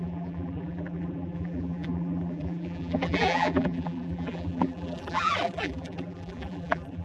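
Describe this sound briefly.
Steady low hum of a motorboat engine running on the river.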